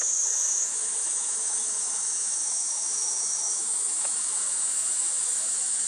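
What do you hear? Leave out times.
A loud, steady high-pitched chorus of cicadas buzzing, its pitch stepping up or down a few times.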